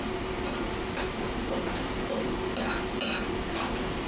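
Spoon clinking and scraping against a bowl while stirring a thick rye flour and water batter for a sourdough starter: about half a dozen light knocks, roughly two a second, of uneven strength.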